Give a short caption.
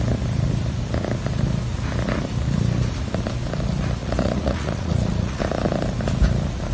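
A domestic cat purring softly and steadily while being stroked, the purr pulsing with each in and out breath: a sign of a relaxed, content cat.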